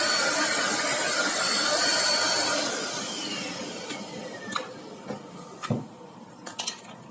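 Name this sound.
vacuum cleaner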